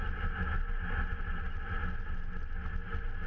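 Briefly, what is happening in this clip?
Bicycle riding at speed on an asphalt road, heard through a GoPro mounted by the front wheel: loud, steady wind and tyre rumble with a constant hum, and occasional light ticks.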